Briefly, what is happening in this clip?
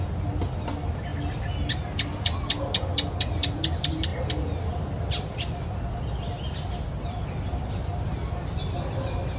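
Birds chirping: short, falling chirps repeated throughout.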